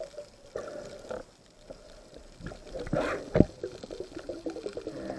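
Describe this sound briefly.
Underwater water noise around a camera: irregular gurgling and sloshing, with a few sharp clicks.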